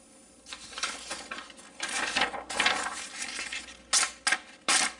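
Folding knife blade slicing through paper in a sharpness test, making repeated rasping, hissing strokes. It ends with several sharp clicks near the end.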